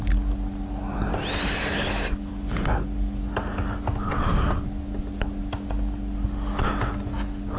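Light clicking of a laptop keyboard and trackpad being typed on, over a steady low hum, with one loud breath a little over a second in.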